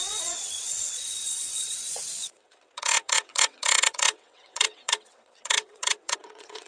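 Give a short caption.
A run of a dozen or so sharp knocks as a wood chisel is struck with a wooden block, cutting a recess into a pine crib rail.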